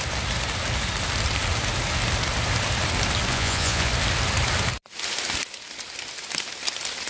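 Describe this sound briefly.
Steady rain falling on forest foliage.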